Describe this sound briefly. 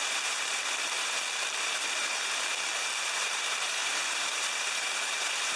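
Steady rain falling on a nylon tarp and the leaves around it, a light passing shower.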